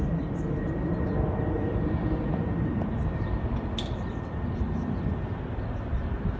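Low rumble of a distant diesel city bus approaching, mixed with general traffic noise. A short high chirp sounds about three and a half seconds in.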